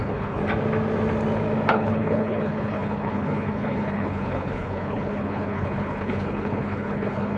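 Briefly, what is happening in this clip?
ACE DigMaster AX-124 backhoe loader's diesel engine working under load while the backhoe bucket digs and scrapes through rocky soil, with scattered clatter of dirt and stones.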